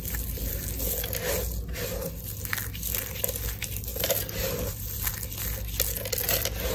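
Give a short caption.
Hands squeezing, crushing and letting fall handfuls of small cut pieces of green and white bar soap.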